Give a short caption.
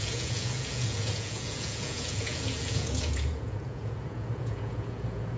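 Kitchen tap running into a stainless steel sink as a block of tofu is rinsed under the stream.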